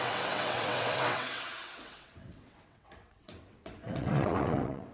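Cordless drill running as it bores into a plastered wall, then winding down about one and a half seconds in. A few sharp knocks follow, and a louder hammer knock comes near the end.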